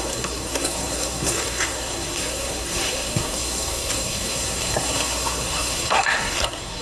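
Light taps and scrapes of a plastic cup being pressed through bread slices onto a steel plate, with a short cluster of louder knocks about six seconds in, over a steady background hiss.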